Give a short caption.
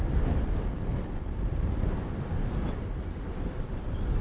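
Heavy wind noise buffeting a helmet-mounted microphone during a motorcycle ride, with the Honda motorcycle's engine running beneath it.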